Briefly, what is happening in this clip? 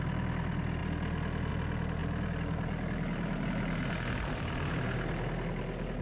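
Yanmar ViO80-1A mini excavator's four-cylinder diesel engine idling steadily.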